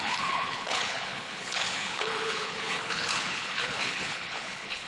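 Ice hockey play: sharp clacks and knocks of sticks, puck and boards, about five over a few seconds, the loudest about a second in, over the steady echoing noise of the rink.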